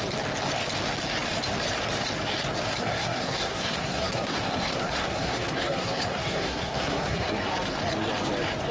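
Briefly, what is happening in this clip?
Murmur of an outdoor crowd of spectators chatting, with many irregular clicks of a troop of horses' hooves on a gravel parade ground.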